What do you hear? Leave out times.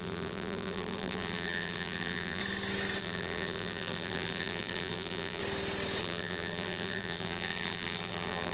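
Billy Goat KV601SP walk-behind leaf vacuum's small petrol engine running steadily as the machine is pushed over dry grass debris.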